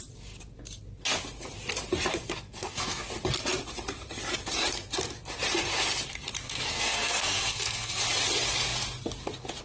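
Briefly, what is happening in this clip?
A cardboard shipping box and its packaging being opened by hand.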